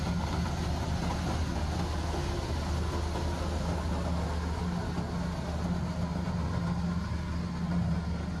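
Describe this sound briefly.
Kubota DC-105X tracked combine harvester running steadily while cutting and threshing rice.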